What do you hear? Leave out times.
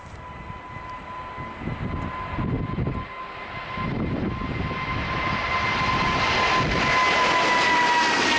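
Boeing 777-300ER's twin GE90 turbofans at takeoff thrust as the airliner lifts off and climbs past. It is a steady jet whine over a growing rush that gets much louder through the first two-thirds.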